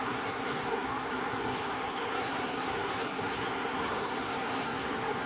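Steady hum of a running induction cooktop, with faint scrapes of a soft spatula stirring scrambled eggs in a nonstick pan. A short sharp sound comes near the end.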